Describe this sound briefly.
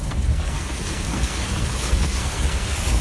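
Four-wheel-drive vehicle driving along a rough dirt track, heard from inside the cabin: a steady low rumble with a few knocks from the bumps.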